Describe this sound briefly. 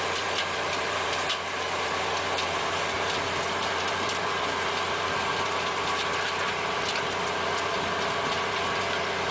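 Engine running steadily at constant speed, with a few light clicks over it.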